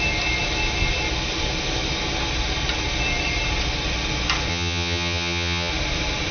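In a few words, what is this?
tool grinder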